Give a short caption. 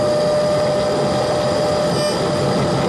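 AM radio static from electromagnetic interference: a loud, steady hiss and buzz.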